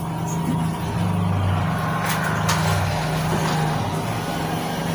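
A motorcycle engine running as it rides past, a steady low drone that grows louder about a second in.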